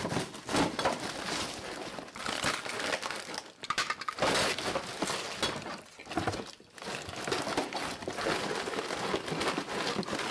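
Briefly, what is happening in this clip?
Cardboard and clear plastic wrapping being torn and pulled off a metal axle assembly: continuous ripping, crackling and crinkling with many sharp cracks and a few short pauses.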